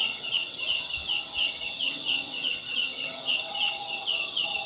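Insect calling at night in a steady run of short, high chirps, about three a second: the 'ciang-ciang' call, which the uploader attributes to the leaf insect Phyllium pulchrifolium (belalang daun). Fainter, lower-pitched calls run beneath.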